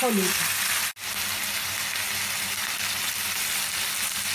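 Diced potato and brinjal frying in hot mustard oil in a kadai: a steady sizzle with scattered light crackles. About a second in, the sound cuts out abruptly and then resumes at a lower level.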